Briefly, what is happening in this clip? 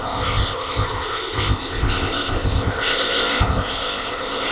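Turbine engine of a radio-controlled Mephisto model jet in flight, making two close passes.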